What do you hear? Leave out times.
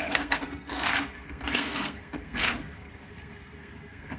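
Screw point of a homemade beam compass scratching a circle into a fibreboard panel.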